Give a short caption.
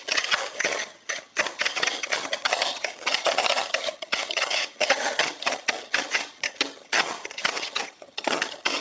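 Stiff clear plastic packaging crackling and crinkling as scissors cut into it and hands work it open: a dense, irregular run of small clicks and crunches.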